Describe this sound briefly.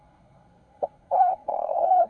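Spotted dove giving its cooing challenge call close to the microphone: one phrase of four low coos, the third the longest and loudest.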